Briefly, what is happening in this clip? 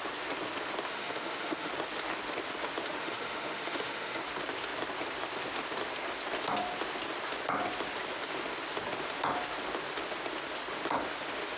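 A large knife chopping chicken into pieces on a wooden block.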